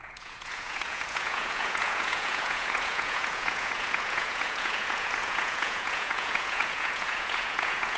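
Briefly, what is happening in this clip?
Audience applauding.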